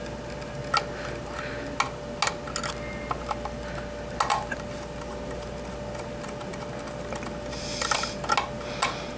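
Irregular small sharp clicks of a screwdriver tip working a screw terminal on a plastic terminal block as a wire is fastened, with one quick double click midway and a brief rustle of wires near the end.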